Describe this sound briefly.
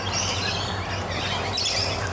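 Wild birds chirping and twittering in short curving calls, with a steady outdoor background.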